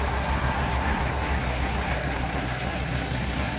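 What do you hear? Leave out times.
New Holland 480 tractor's three-cylinder diesel engine running steadily at a constant speed, driving a hitched thresher.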